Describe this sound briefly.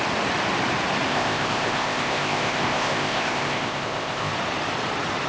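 Small forest stream running over rocks.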